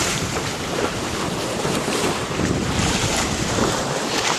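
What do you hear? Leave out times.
Wind buffeting the microphone and sea water rushing along a sailboat's hull, broken by a few abrupt cuts.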